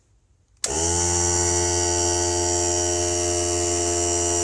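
Central Pneumatic 3-gallon oilless pancake air compressor switched on cold, starting at once about a second in with no struggle, then running steadily with a loud hum and a high whine.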